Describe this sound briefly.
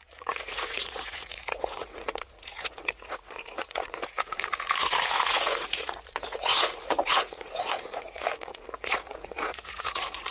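Close-miked biting and chewing of crispy deep-fried chicken drumsticks: dense, crackling crunches of the breaded coating with each bite and chew.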